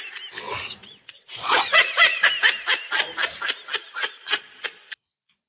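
A quick run of laughter, rapid ha-ha pulses that fade and then cut off abruptly about four and a half seconds in. A short noisy burst comes just before it, about half a second in.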